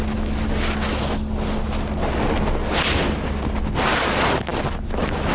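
Car on the move: a steady low engine and road drone, with gusts of wind buffeting the microphone several times, the strongest over the last two seconds.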